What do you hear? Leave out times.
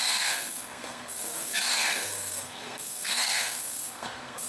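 Airless paint sprayer's gun hissing in short passes as paint is sprayed onto a window casing.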